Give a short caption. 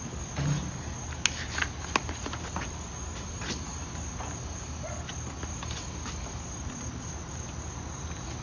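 Steady high-pitched insect chorus, with a few light clicks and knocks scattered through it.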